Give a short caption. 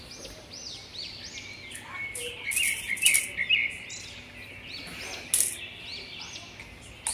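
Small songbirds chirping and singing in quick repeated runs of high notes, with scattered light clicks and rustles from handling satin fabric.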